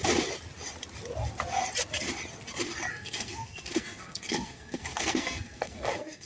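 Dry sand-cement crunching and pattering as hands sift and squeeze it in a plastic tub, with scattered sharp crackles as gritty lumps crumble apart.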